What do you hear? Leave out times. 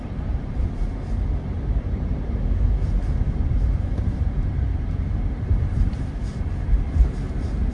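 Steady low rumble of a vehicle driving along a road: engine and tyre noise.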